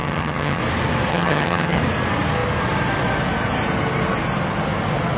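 Heavy flatbed truck's diesel engine running steadily as it drives past, over street traffic noise.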